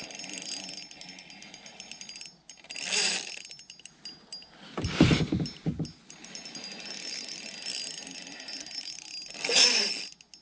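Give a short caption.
Fishing reel being cranked to bring in a hooked bass.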